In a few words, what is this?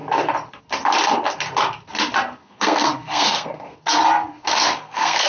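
recyclables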